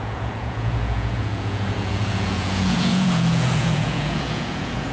Al Quoz - Dubai - United Arab Emirates - Air Conditioned Bus Stop
Late afternoon traffic recorded inside an air-conditioned bus shelter.
Recorded using a Zoom H4
"Tracing The Chora" was a sound walk around the industrial zone of mid-Dubai.
Tracing The Chora
16 January 2016, 18:03